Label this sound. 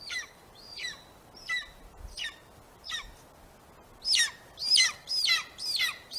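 eagle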